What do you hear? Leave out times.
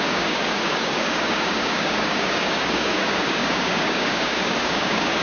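Rain falling as a steady, even hiss.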